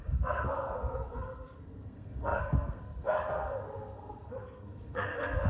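Neighbourhood dogs barking in the distance at midnight, several drawn-out barks of about a second each repeating every second or two.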